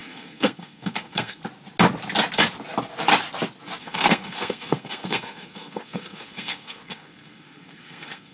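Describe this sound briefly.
Cardboard shipping box being opened by hand.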